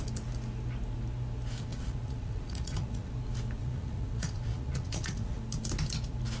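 Typing on a computer keyboard: faint, irregular key clicks in small clusters, a few keystrokes at a time.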